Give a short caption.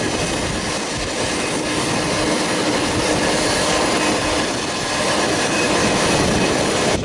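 Jet airliner noise.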